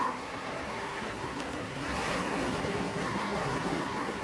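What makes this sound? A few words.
sea waves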